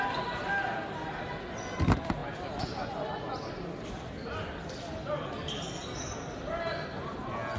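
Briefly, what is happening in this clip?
Basketball game sound in a large gym: a basketball bouncing on the hardwood court amid constant crowd chatter, with the room's echo.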